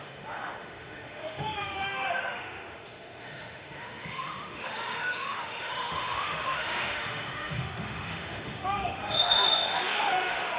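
Basketball game on a hardwood gym floor: the ball dribbling and many short sneaker squeaks as players cut and run, over spectators' voices in a large hall.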